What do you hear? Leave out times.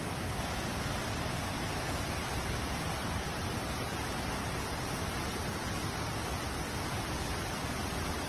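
Loud, steady rush of muddy floodwater pouring through an opened dam gate and down the spillway.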